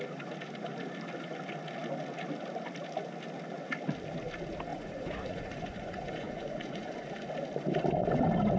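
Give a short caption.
Underwater recording: a steady muffled hiss.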